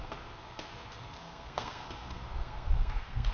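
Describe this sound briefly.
Badminton rally: rackets striking the shuttlecock in short, sharp cracks at irregular intervals, with voices in the hall.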